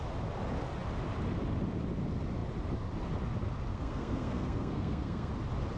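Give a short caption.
Wind buffeting the microphone over surf washing at a jetty: a steady rushing rumble, heaviest in the low end, with no distinct events.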